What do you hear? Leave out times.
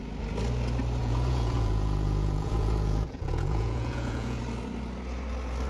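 Diesel engine of a JCB 3DX backhoe loader running under load as the machine drives and carries a bucket of earth, its low drone swelling and easing off several times as the throttle changes.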